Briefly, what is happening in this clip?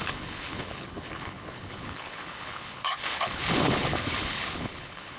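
Steady hiss of rain and wind on the tent.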